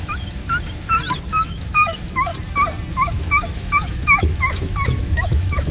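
Border Collie whining in quick, short, high-pitched yips, about three a second, as a hooked bass is brought in to the boat, over a steady low rumble.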